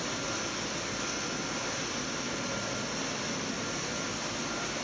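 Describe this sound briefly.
Single facer corrugator line running: a steady, even machine noise, with a faint high whine that comes and goes.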